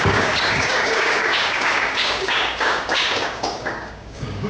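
Audience applauding a stand-up comedian at the end of his set, dying away about four seconds in.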